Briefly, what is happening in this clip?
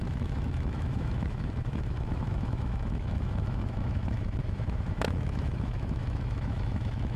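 Harley-Davidson Breakout's Milwaukee-Eight V-twin, fitted with an S&S 475 cam and a Vance & Hines exhaust with quiet baffles, running steadily with a deep low throb.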